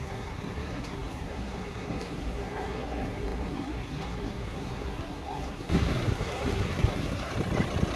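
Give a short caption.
Emergency vehicles' engines running at idle as a steady low rumble, with indistinct voices and a few sharp clicks and knocks.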